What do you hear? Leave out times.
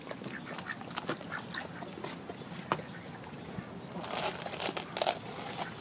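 White domestic ducks quacking now and then on the water, with scattered splashes and small clicks of water.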